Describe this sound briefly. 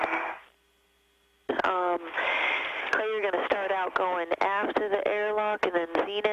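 Spacewalk radio voice loop: speech over a narrow, tinny radio channel in keyed transmissions that start and cut off abruptly, with short silent gaps holding a faint steady hum.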